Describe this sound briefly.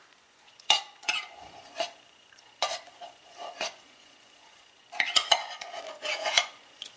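Metal spoon scraping and clinking in a can of condensed cream of mushroom soup as the soup is scooped out into a glass bowl of broth.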